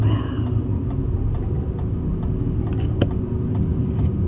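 Tarot cards being handled and shifted through the deck: a few soft clicks and a sharper tick a little past three seconds in, over a low steady room hum.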